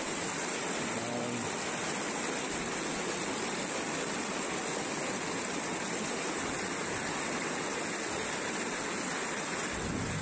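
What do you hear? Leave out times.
Fast-flowing floodwater rushing across a road, a steady, unbroken rush of water.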